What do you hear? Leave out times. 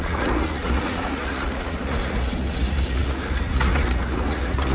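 Scott Gambler downhill mountain bike ridden fast down a dirt trail, heard from the rider's GoPro: a steady deep rumble of wind buffeting the microphone, with tyres rolling over dirt and the bike clattering over bumps.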